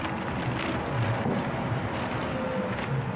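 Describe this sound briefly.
Cardboard box and plastic wrapping being handled as an electric griddle is slid out of its box and its plastic bag pulled off. The result is rustling and crinkling with scattered knocks and clicks.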